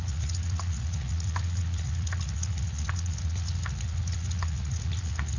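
Water dripping from icicles and wet moss on a seeping rock face: single clear plinks at an even pace, about one every three-quarters of a second, over a steady low rumble.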